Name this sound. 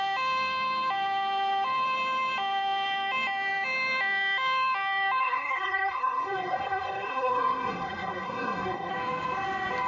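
fire engine siren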